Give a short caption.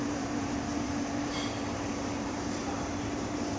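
Steady machinery hum and hiss of shop room noise, one unchanging low hum note under a constant rushing noise.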